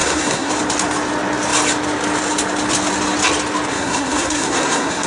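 Heavy-duty lathe turning a large shaft under cut, running with a steady hum and noise, with sharp clicks now and then, the loudest about three and a half seconds in.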